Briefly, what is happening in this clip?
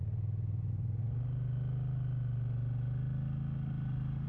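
Kymco AK 550 maxi-scooter's parallel-twin engine running under way, with wind and road noise on the bike-mounted microphone.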